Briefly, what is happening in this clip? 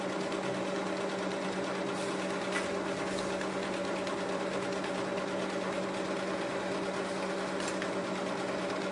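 A4 paper rotary cutting machine running steadily.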